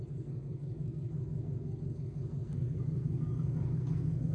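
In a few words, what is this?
car engine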